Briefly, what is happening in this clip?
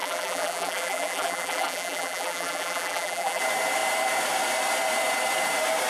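Hand-held blow dryer running steadily, blowing poured acrylic paint across canvases.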